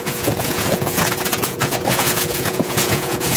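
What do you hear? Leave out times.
A large cardboard shipping box being handled and opened: cardboard flaps rustling and scraping.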